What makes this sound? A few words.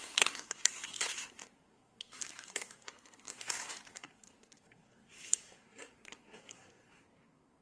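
chip bag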